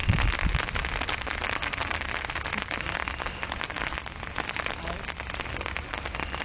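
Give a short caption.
Steady rain pattering, a dense even crackle throughout.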